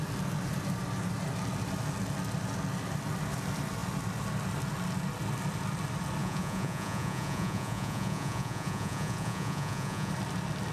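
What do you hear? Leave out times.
A steady low machine hum over the sizzle of pancakes frying on a flat-top griddle.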